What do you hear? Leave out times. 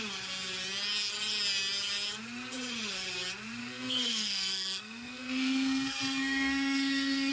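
Dremel rotary tool on a flex shaft, its cutting wheel slicing into a plastic scope cap.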